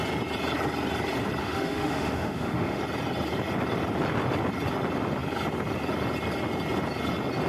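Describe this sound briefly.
Borewell drilling rig running at full work with a loud, steady machine noise, while a mix of water and rock cuttings gushes out of the hole around the drill pipe: the bore has struck water.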